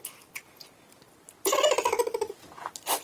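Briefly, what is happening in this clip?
Close-up eating sounds: chewing and biting with small crunches and wet clicks.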